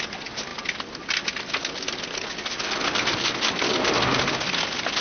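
A utility knife slicing through the tape and black plastic wrapping of a parcel, then the plastic being pulled and peeled open, with a dense run of small crinkles and crackles.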